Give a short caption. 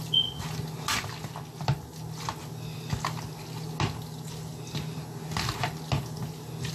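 A spoon stirring and scraping a macaroni salad in a bowl, with utensil clinking on the dish.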